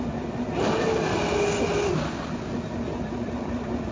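One breath of air hissing through a nasal-pillow ventilator mask, lasting about a second and a half, starting about half a second in. A faint steady hum runs underneath.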